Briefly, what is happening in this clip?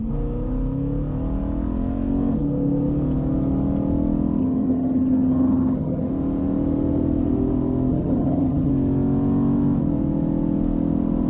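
BMW E92 M3's 4.0-litre V8 accelerating through the gears, heard from inside the cabin: the engine note climbs and drops at each of four upshifts, each gear pulling longer than the last.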